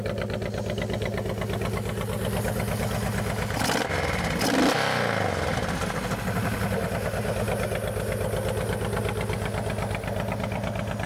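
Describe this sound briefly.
2006 Honda VTX1800's liquid-cooled 1800cc V-twin idling steadily through a Vance & Hines aftermarket exhaust.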